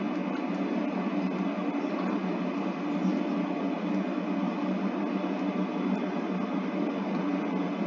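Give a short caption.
Steady background noise: an even hiss with a low hum underneath, unchanging throughout.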